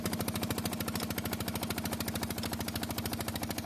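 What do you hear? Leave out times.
Petter diesel engine running steadily while belt-driving a well water pump, with a rapid, even knocking beat.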